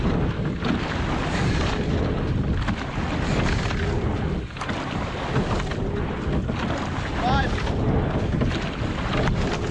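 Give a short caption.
Wind on the microphone and water rushing past a rowing quad shell, surging with each stroke.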